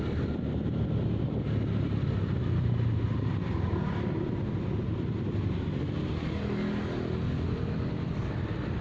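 Steady road noise from a moving motorcycle: its engine running with wind on the microphone as it rides past a line of stopped trucks, with another engine's hum becoming audible near the end.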